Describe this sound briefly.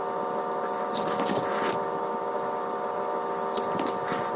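Small scissors snipping through a paper label sheet.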